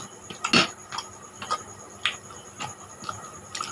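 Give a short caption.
Close-miked eating by hand: scattered small wet clicks and smacks of mouths chewing and fingers mixing rice and curry on plates.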